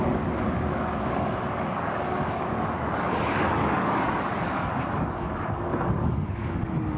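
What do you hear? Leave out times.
A diesel lorry with a trailer passing close on a highway, its engine note dropping in pitch as it goes by, over a steady rush of tyre and road noise. Two more vehicles pass later on, each with a falling pitch.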